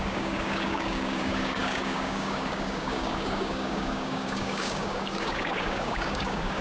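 Rain falling on the loch's surface around a kayak, a steady hiss of water, with a few short splashes from paddle strokes.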